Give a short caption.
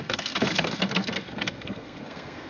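Water splashing and lapping against a boat's stern as a spearfisher in the water swims up and grabs the swim platform.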